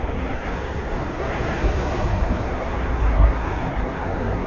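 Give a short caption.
Road traffic passing close by on a busy city road.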